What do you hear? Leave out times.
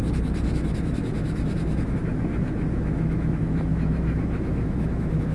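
Graphite pencil scratching steadily on paper as a value-scale box is shaded over and over to darken it, with a steady low hum underneath.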